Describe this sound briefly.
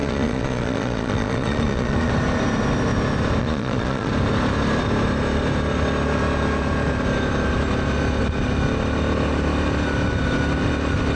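ATV engine running steadily under way at cruising speed, heard from the machine itself.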